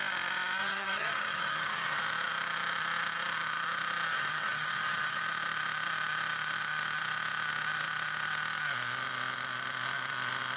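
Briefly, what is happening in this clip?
The .28 BigBlock nitro engine of an Ansmann Virus 2.0 1/8 buggy running at a fast idle with a little throttle held, on its first tank of break-in with the mixture set rich.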